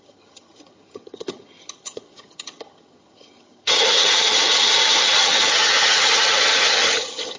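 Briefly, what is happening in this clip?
Small personal blender grinding fried onion, tomato, garlic and ginger into a paste without water.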